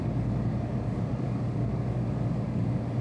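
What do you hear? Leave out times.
Steady running noise inside the passenger cabin of a Kyushu Shinkansen N700-series train pulling out of a station and gathering speed.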